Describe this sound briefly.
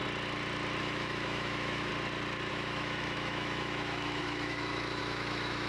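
13 HP petrol engine of an industrial pressure washer running steadily at constant speed, driving the pump on a test run.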